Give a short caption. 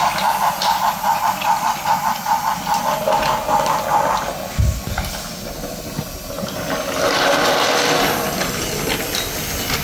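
Battery-powered toy train's small electric motor and plastic gears whirring steadily as it runs along wooden track, with a fast ticking from its drive.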